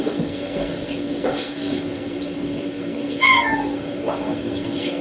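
A domestic cat meowing twice: a short call right at the start and another about three and a half seconds in, each falling slightly in pitch. A faint steady hum runs underneath.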